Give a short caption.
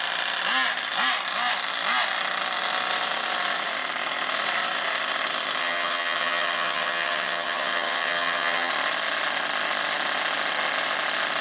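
Two small engines of an RC truck running as it drives, the pitch shifting with the throttle and a few short revs.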